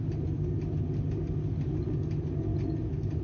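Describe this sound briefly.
Cab noise of a VL10 electric locomotive under way: a steady hum and rumble from the running locomotive and its wheels on the rails.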